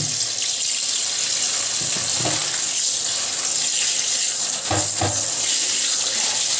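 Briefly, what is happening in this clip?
Tap water running into a kitchen sink as katuk (sweet leaf) leaves are washed, with a few dull knocks of handling.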